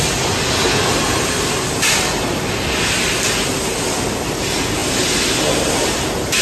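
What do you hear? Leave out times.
HSG TL660S heavy-duty tube laser cutter working on a large steel pipe.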